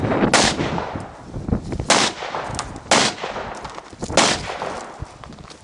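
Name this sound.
rifle gunshots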